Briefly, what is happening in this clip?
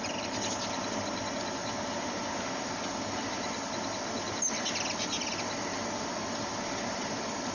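Hummingbird giving short, high, squeaky chip calls in four clusters, over a steady background hum.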